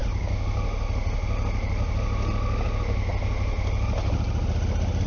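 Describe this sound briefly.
Honda Africa Twin motorcycle riding along a rough dirt road, its engine running steadily with its note rising and falling a few times, under a heavy low rumble of wind and road noise on the camera microphone.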